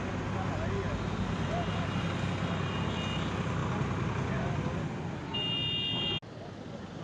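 Outdoor roadside hubbub of many voices talking over traffic noise. Near the end a vehicle horn sounds loudly for under a second, then the sound drops abruptly.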